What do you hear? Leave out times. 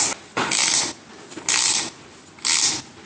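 Small fine-tooth ratcheting wrench with a screwdriver bit, clicking on each back-swing as it drives a screw into pine.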